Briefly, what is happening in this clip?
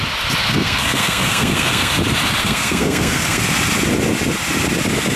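Wind buffeting the microphone in irregular, loud gusts over a steady hiss of water spraying from a fire hose nozzle.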